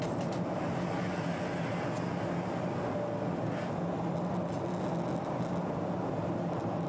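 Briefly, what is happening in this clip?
Steady cabin drone of a Boeing 777-300 in cruise, the engines and airflow heard from inside the cabin, with a low even hum and a few faint clicks.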